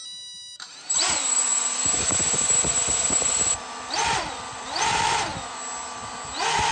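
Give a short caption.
Brushless motor of a homemade RC airboat spinning its ducted propeller: a high steady whine over rushing air. It revs up and down in about five short bursts.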